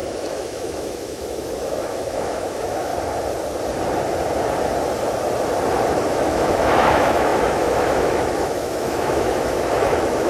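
A steady rushing, rumbling outdoor noise on the open mountainside with no distinct strokes or impacts. It swells a little past the middle.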